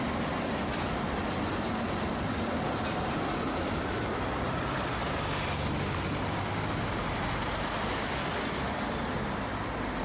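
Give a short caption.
Tatra T2 tram running along a city street amid road traffic.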